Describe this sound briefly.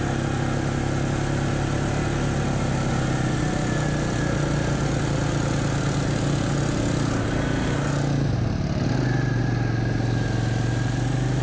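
ATV engine running steadily at trail speed, heard from on board, with the rush of its drive and tyres on the dirt trail.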